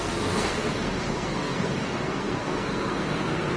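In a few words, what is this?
diesel locomotive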